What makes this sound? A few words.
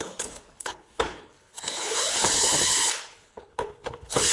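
cordless drill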